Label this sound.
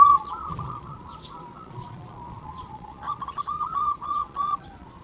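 zebra dove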